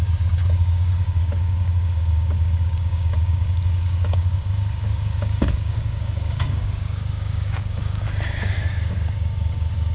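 A 2019 Ford Ranger's 2.3-litre turbocharged four-cylinder engine running at low revs as the truck crawls down a steep rocky trail, with scattered clicks and knocks of the tyres rolling over rocks.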